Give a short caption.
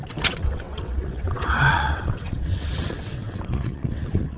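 Kayak paddle dipping and splashing in the water a few times at irregular intervals, over a steady low rumble of wind on the microphone.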